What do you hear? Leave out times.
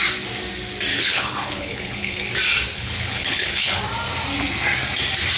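Metal spatula stirring and scraping potato and cauliflower pieces around a metal kadhai.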